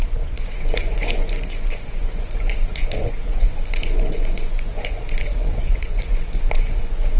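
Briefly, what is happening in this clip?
Muffled water noise picked up by a camera held underwater: a steady low rumble with scattered clicks and knocks.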